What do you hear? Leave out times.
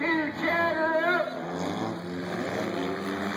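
Several figure-8 race cars' engines running and revving on a dirt track, their pitch rising and falling as the cars accelerate and back off.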